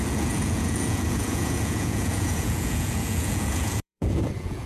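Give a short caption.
Diesel train rumbling steadily.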